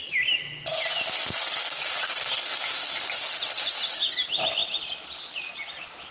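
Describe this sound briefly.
Birds chirping repeatedly in the background.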